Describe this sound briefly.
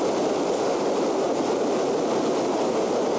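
Swollen whitewater river rushing around a boulder in rapids: a loud, steady, unbroken rush of water.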